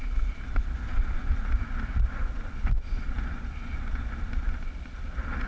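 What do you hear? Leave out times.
Wind buffeting an action camera's microphone over the rumble and rattle of mountain-bike tyres on a rocky trail during a fast descent.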